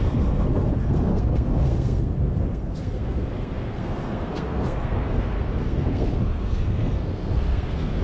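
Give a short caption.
Strong wind buffeting the microphone as a loud, steady rumble.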